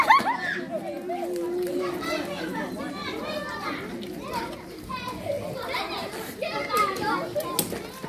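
Children playing, their voices calling out and chattering over one another, with a loud high cry right at the start.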